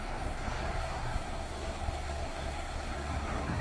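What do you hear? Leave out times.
Radio-controlled model plane's motor and propeller, heard from a camera on board.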